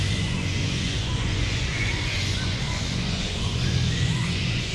Soundscapes > Urban
Hundreds of flying foxes (acerodon jubatus) at Puerto Galera. (take 5) I made this recording at dusk, in Puerto Galera (Oriental Mindoro, Philippines) while hundreds (maybe thousands ?) flying foxes were screaming and flying. In the background, one can hear some noise and hum from the town. Recorded in July 2025 with a Zoom H5studio (built-in XY microphones). Fade in/out applied in Audacity.